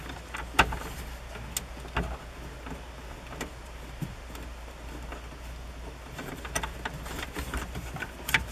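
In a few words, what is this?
hand tool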